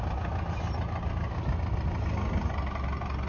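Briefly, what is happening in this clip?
Large truck engine idling steadily with a low, even rumble.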